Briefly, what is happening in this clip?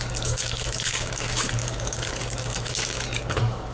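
Foil-lined trading-card pack wrapper crinkling and tearing as it is pulled open by hand, in irregular rustles, over a steady low hum.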